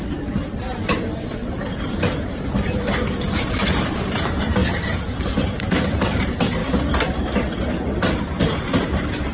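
Shopping cart rolling over a hard store floor, its wheels and basket rattling with scattered clicks and knocks, over a steady low hum of the store.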